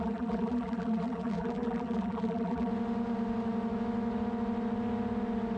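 Quadcopter drone propellers whining steadily in a hum of several stacked tones that beat against each other. The pitch rises slightly about one and a half seconds in as the motors speed up.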